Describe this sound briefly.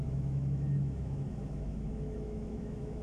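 Inside a NefAZ 5299 city bus on the move.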